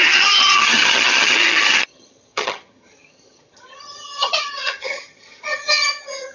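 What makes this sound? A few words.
baby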